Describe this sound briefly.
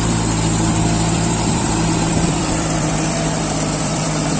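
New Holland four-wheel-drive tractor's diesel engine running steadily at low revs.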